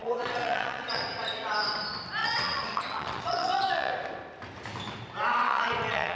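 Basketball game on a wooden gym floor: players calling out to each other, a basketball bouncing and short high shoe squeaks, all echoing in a large hall.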